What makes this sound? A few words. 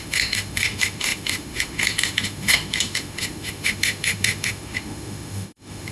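brush scrubbing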